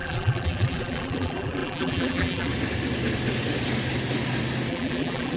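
Freight train cars rolling past on the rails: a steady low rumble of wheels and running gear, easing slightly over the few seconds.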